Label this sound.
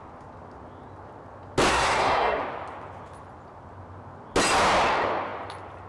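pistol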